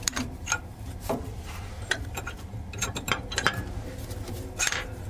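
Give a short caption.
Scattered metal clinks, taps and scraping as a long steel pin is worked by hand into the brake equalizer plate linkage of an International Harvester TD-7C bulldozer, with hands rubbing against the hydraulic hoses, over a steady low rumble.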